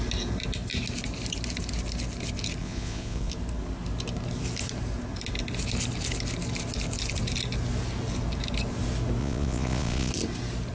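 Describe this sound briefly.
Small metal tools clicking, tapping and scraping on the plastic shell and circuit board of a Logitech G502 Hero wireless mouse as it is being taken apart, with screws set down on the mat. Irregular sharp clicks come singly and in short clusters, over a steady low hum.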